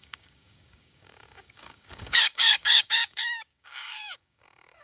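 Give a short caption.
Parakeets calling at a tree-hole nest.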